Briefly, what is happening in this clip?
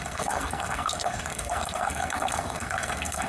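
Keurig B3000 brewer dispensing coffee: a thin stream pouring and trickling into a mug.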